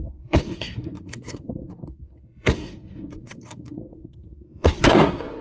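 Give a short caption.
Rifle shots from several rifles fired in turn, among them a bolt-action M38 Carcano and AR-15-type carbines.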